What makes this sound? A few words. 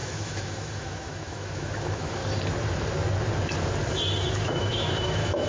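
curry cooking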